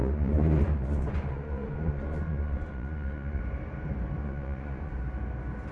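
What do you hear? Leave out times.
ScotRail Class 385 electric multiple unit heard from inside the carriage: traction motors whine in several thin tones that drift slowly in pitch, over the steady rumble of the train running on the rails.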